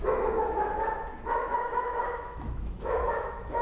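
A dog giving long, steady, drawn-out whining calls, four in a row: two of about a second each, then two shorter ones near the end.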